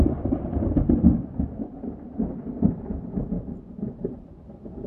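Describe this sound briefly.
Thunder.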